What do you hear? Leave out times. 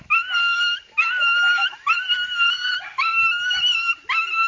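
Small grey dog whining in excitement at greeting a person.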